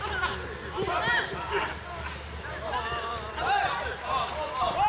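Men's voices shouting and calling out during rugby play, a string of loud calls, the loudest a little after four and a half seconds in.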